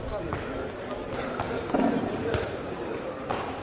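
Handballs bouncing on a sports hall floor: several irregular thuds, under the chatter of players' voices.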